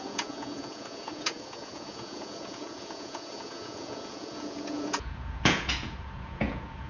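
Scattered clicks and clanks of hand tools working on a motorcycle's rear shock mounting. A few louder metallic knocks come in the last few seconds.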